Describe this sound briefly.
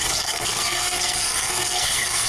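Water rushing and hissing along the hull of a Hewescraft 180 River Runner jet boat underway, over a faint steady tone from its 250-horsepower BRP Rotax jet drive that dips slightly in pitch now and then.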